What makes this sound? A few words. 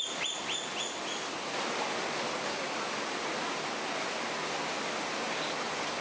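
waterfall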